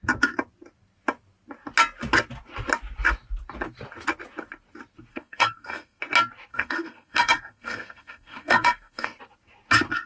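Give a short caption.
Lid of a metal varnish tin being pried open with a thin metal tool worked around its rim.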